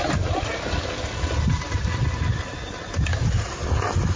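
Wind buffeting the microphone in uneven low gusts.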